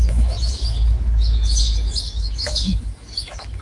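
Small birds chirping and twittering in short scattered calls, over a low rumble that drops away about three seconds in.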